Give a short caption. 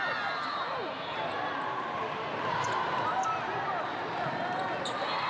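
Indoor volleyball rally: sneakers squeaking on the court, the ball being struck several times, over a steady babble of voices echoing in a large hall.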